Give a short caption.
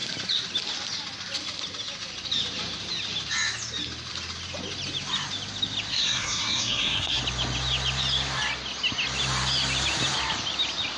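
Chicks peeping in many short, high cheeps, over a low steady rumble.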